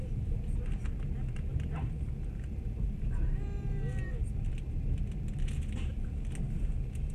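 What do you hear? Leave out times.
Passenger train running: a steady low rumble from the carriage rolling on the rails, with a few light clicks along the way.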